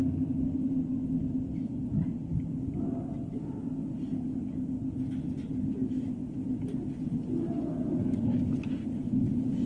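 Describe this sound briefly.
Puppies eating kibble from steel bowls in a feeder stand.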